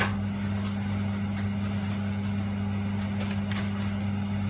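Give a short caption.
Steady low hum.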